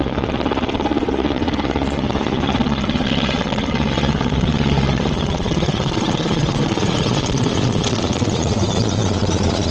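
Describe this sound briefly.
Firefighting helicopter flying overhead, its rotor beating in a fast, even pulse with the turbine running. It grows steadily louder as it comes in low overhead.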